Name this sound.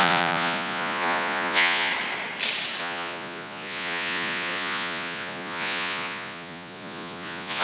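ice skates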